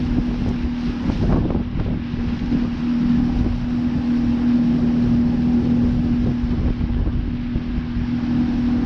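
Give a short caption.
Outboard motor of an aluminium fishing boat running at a steady cruising speed, one unchanging pitch, with water rushing past the hull and wind buffeting the microphone.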